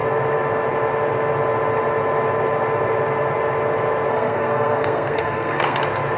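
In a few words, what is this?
metal lathe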